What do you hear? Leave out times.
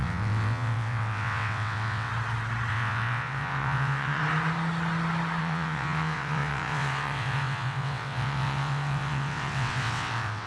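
Audi S5 engine revving up and down over and over as the car slides sideways through a snow-covered lot, with a steady hiss from the tyres spinning in the snow.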